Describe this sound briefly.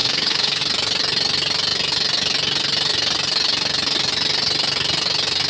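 Engine of a motorized bangka outrigger boat running steadily under way, a constant rapid chugging drone with a steady high hiss over it.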